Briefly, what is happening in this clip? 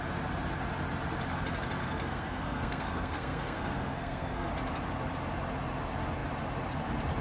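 Scania N94UD OmniDekka double-decker bus under way, heard from inside: a steady engine drone with road noise and a faint whine, broken by a couple of brief knocks from the body.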